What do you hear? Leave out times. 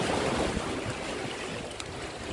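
Wind buffeting the microphone over the wash of sea waves.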